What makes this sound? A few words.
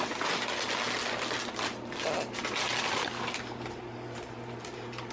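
paper bag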